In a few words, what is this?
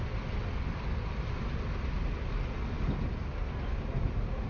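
bus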